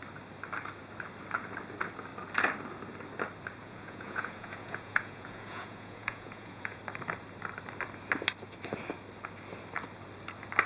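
Persian kittens batting at a plastic ball-track cat toy: scattered light clicks and taps, with a few sharper knocks about two, eight and ten seconds in.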